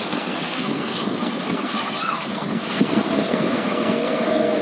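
Water washing on a shallow beach, then, about three seconds in, a motorboat engine comes up with a steady tone as the boat starts towing an inflatable ride.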